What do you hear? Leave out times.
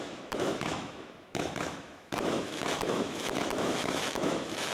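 A 49-shot, 1-inch consumer fireworks cake firing its shots in quick succession.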